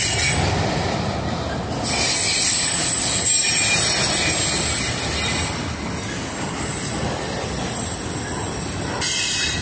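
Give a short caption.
CSX autorack freight cars rolling past close by.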